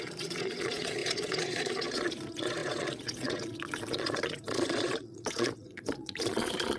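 A thin stream of water from a miniature toy tap splashing into a partly filled plastic toy bathtub. A little past halfway the stream breaks up into drips for about a second, then runs again.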